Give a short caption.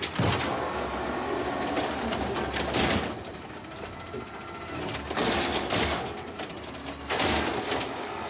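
Automated side-loader garbage trucks dumping carts. First a 2016 Peterbilt 320 on green waste, with repeated sharp clanks and knocks as its arm tips the bins and the lids slam open.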